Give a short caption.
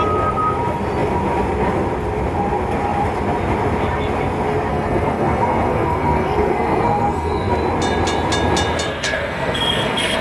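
Street tram running along its rails.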